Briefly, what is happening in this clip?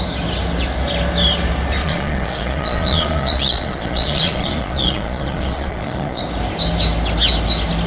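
Small birds giving many short, high chirps in quick succession, over a steady low background rumble.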